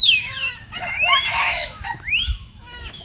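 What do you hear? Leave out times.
A chorus of several birds chirping and whistling: many short calls with quick rising and falling notes, one after another and overlapping.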